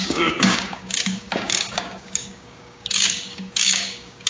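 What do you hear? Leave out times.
Socket ratchet wrench clicking as it is worked back and forth, tightening the bolts that join a marine transmission to the engine. A quick flurry of clicks comes first.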